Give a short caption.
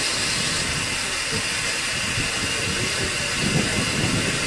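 Narrow-gauge steam tank locomotive standing with steam escaping round its wheels and side, giving a steady hiss.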